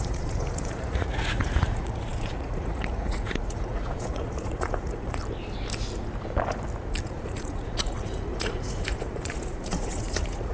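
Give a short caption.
Close-miked eating sounds: chewing and wet mouth noises with many small clicks, along with the squish of rice being mixed with curry by hand on a steel plate.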